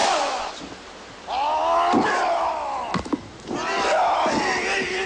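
Martial-arts shouts: a man lets out about three long cries, each rising then falling in pitch, with sharp whacks of a split bamboo kendo stick among them.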